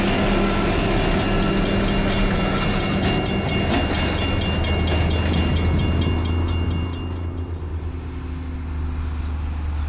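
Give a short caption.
A rail tamper maintenance machine rolling past on the track, with a fast, even ticking over its running.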